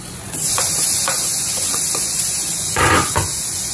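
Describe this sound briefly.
Onions, garlic and tomatoes sizzling in a nonstick frying pan on a gas stove, with a few knocks of a utensil against the pan.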